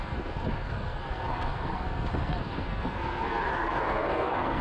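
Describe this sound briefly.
Wind rushing over the microphone of an action camera on a moving road bike, with tyre noise on asphalt.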